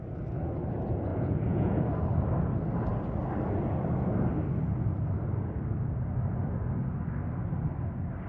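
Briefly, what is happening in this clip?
Boeing 737 MAX 8's CFM LEAP-1B turbofans during the landing rollout.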